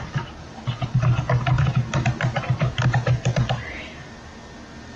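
Typing on a computer keyboard: a quick, uneven run of key clicks that stops a little past halfway.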